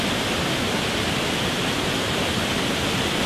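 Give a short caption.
Steady rush of water falling over a tiered rock waterfall into a shallow rocky creek, an even, unchanging roar.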